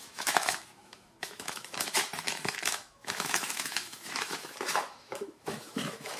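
Paper instruction sheets rustling and crinkling as they are handled and folded, in irregular bursts of crackle. Near the end, a cardboard box is handled and its flap opened.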